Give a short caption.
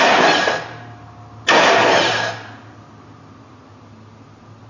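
Starter motor of a 1999 Chevy Suburban's 5.7 (350) small-block V8 bumped about twenty times with a remote starter button.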